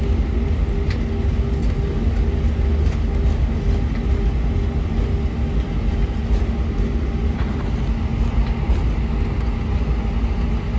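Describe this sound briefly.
Cabin noise of an Airbus A320-232 taxiing, heard from a seat over the wing: a steady low rumble with the IAE V2500 engines humming at idle.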